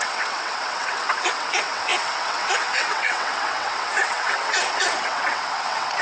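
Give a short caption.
Young mallard pecking and dabbling at dirt and gravel with its bill: a quick, irregular run of small sharp clicks and taps, sometimes in clusters of several.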